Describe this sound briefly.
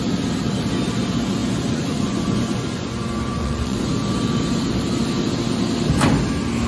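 Hydraulic metal baler running: a steady hum and hiss from its hydraulic power unit.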